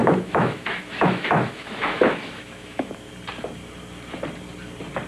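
A quick, irregular run of knocks and thumps in the first couple of seconds, then a few fainter clicks over a low steady hum.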